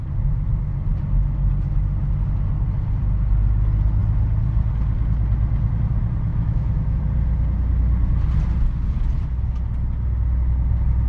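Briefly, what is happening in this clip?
Diesel engine of a Mitsubishi Fuso KC-MP747 city bus, heard from inside the cabin while the bus is under way.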